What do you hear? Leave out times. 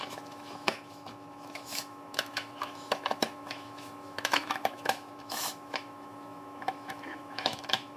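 Glass food-storage containers with plastic lids knocking and clicking on a stone countertop as they are closed and stacked, over a faint steady hum.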